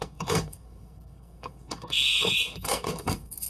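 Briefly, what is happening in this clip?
A few clicks.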